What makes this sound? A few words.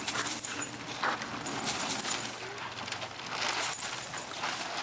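jingling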